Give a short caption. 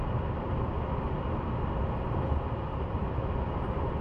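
KiHa 187 series diesel railcar under way, heard inside the passenger cabin: a steady deep engine drone over wheel and rail noise while running through a tunnel.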